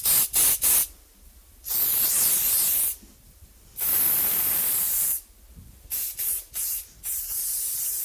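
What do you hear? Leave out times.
Spray hissing in repeated bursts.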